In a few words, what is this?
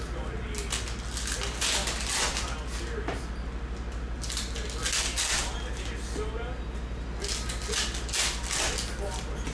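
card pack wrapper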